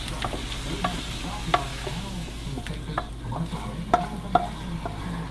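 A wooden spoon scraping and tapping against a hot skillet as sautéed onions, bell pepper and mushrooms are scooped out, with a faint sizzle from the pan underneath. The taps come one at a time, unevenly spaced, about eight of them.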